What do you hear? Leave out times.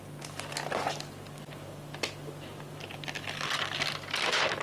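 Protective wrap on a new MacBook Pro laptop crinkling and rustling as it is pulled off, with light taps from handling the laptop.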